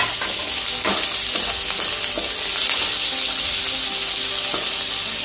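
Sliced onions, green chillies, garlic and ginger sizzling steadily in butter and oil in a nonstick kadai, the onions sautéed to translucent. A wooden spatula stirs them, with a few scrapes and taps against the pan.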